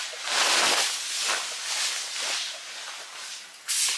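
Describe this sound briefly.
Duvet and sheets rustling as a bed is made, a run of soft swishes as the cover is shaken and smoothed.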